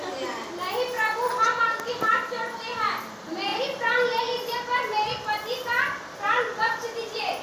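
A high-pitched voice speaking in long, drawn-out phrases that the words can't be made out of.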